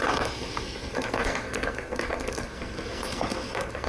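Brass rifle cartridge cases and crushed-walnut tumbling media poured from a vibratory tumbler bowl into a plastic colander: a burst of clinking and rattling metal at the start, then scattered clinks as the cases slide in.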